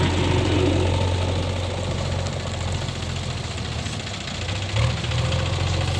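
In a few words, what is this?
diesel engine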